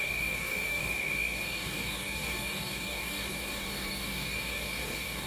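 Window-type air conditioner running in cooling mode, its compressor and fan giving a steady drone with a constant high whine. The compressor is running while it is being charged with refrigerant a little at a time.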